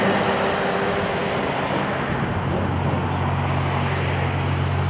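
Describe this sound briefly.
Diesel train passing.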